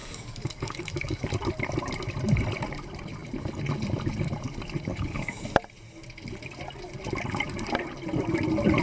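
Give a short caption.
Scuba diver breathing through a regulator underwater.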